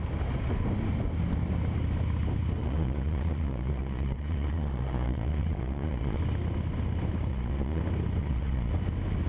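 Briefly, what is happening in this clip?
Harley-Davidson V-twin engine running steadily at cruising speed, with wind buffeting the microphone.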